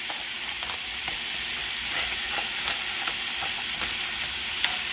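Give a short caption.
Shrimp frying in garlic oil in a skillet: a steady sizzle with scattered small pops.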